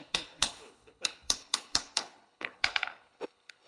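Hammer striking a woodworking chisel, cutting into the edge of a wooden door: about eleven sharp taps, three or four a second, ending a little after three seconds in.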